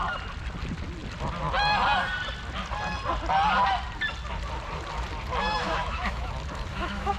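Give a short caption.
A shallow stream running steadily over stones.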